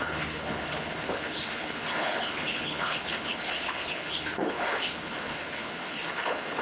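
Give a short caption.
A sawn maple slab being handled on a bandsaw sawmill's bed: a handful of sharp wooden knocks and scrapes.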